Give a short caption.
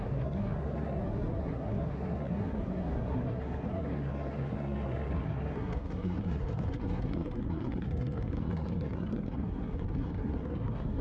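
Airbus H125 (Esquilo B3e) helicopter running, its single turboshaft engine and main rotor giving a loud, steady hum under a higher steady whine.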